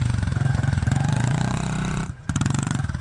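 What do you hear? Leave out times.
Honda CRF110F's fuel-injected single-cylinder four-stroke engine revving up and down repeatedly as the rider pulls wheelies.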